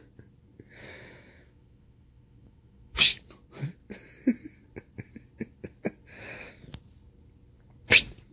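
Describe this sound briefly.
A person shushing at a cat, several short hissed "shh" sounds, with a few loud, sharp knocks among them.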